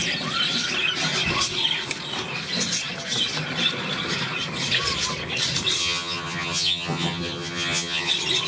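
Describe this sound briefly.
A flock of budgerigars chattering without a break: a dense, high mix of many overlapping chirps, warbles and squawks.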